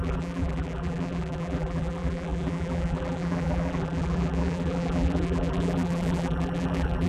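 Steady road traffic noise from cars and vans driving along a street, mostly a low rumble.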